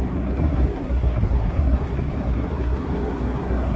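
Volvo heavy truck's diesel engine idling steadily with a low rumble.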